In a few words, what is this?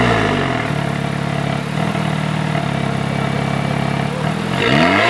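car engine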